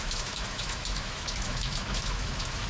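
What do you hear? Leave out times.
Heavy rain falling steadily onto hard surfaces during a thunderstorm, with a dense stream of individual drop hits ticking over the hiss and a steady low rumble underneath.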